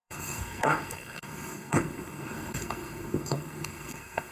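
3D-printed plastic case parts being set down on a work mat by hand: a sharp clack about half a second in, another about a second later, then several lighter taps.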